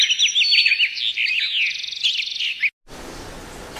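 Birds chirping and singing in quick sweeping notes with a brief trill, with almost no background beneath them; this cuts off suddenly about three seconds in and gives way to steady street noise.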